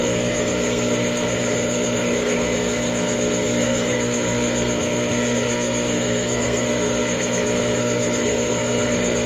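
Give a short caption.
A steady electrical hum made of several fixed tones.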